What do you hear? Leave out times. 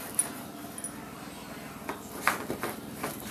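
Bedlington terrier puppy digging and scratching at a fabric dog bed with its claws: a dense run of rasping scratches on cloth.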